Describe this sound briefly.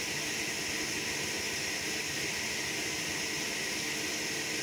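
Sawmill machinery running steadily: a loud, even hiss with a few faint steady hum tones beneath it, unchanging throughout.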